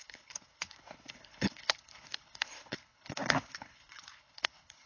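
Sparse, irregular crackles and snaps of dry leaves and twigs in forest leaf litter, as someone shifts or steps on the forest floor, with one heavier rustle about three and a half seconds in.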